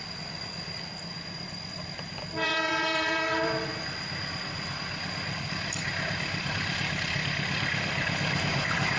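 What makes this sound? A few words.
train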